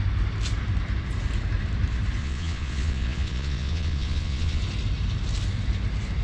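Heavy diesel machinery running steadily under load, a low, even rumble with a few faint clicks, as a sugarcane harvester and tractor work the cane.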